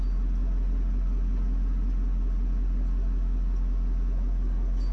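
Off-road truck's engine running at a steady speed: a loud, even low drone that holds without revving up or down.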